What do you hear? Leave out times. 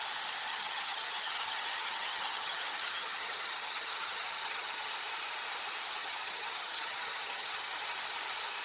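Corded electric drill boring into a redwood blank.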